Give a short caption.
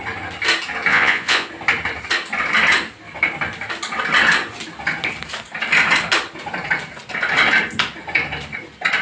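Homemade rope-and-pulley back-exercise rig being worked: the rope and wooden bar creak and knock over and over as a hanging sack weight is pulled up and let down.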